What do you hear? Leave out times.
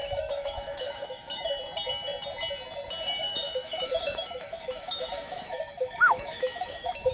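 Many bells on a moving flock of sheep ringing and clanking continuously.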